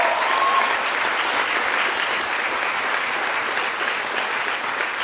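Audience applauding steadily: dense, even hand-clapping from a large crowd.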